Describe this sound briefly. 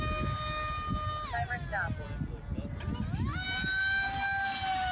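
Electric pusher-prop motor of an FMS Flash 850mm RC jet in flight.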